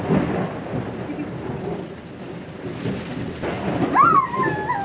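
Heavy rain pouring down steadily, with thunder rumbling over the first couple of seconds and then easing. Near the end a brief high voice rises and falls in pitch.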